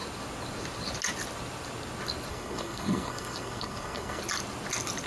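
A person chewing food close to the microphone: faint mouth clicks and smacks, the sharpest about a second in, with a few more near the end.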